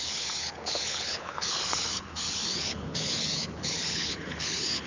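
Aerosol spray can of Krylon Fusion flat black paint hissing in a string of about seven short bursts, each around half a second, with brief pauses between.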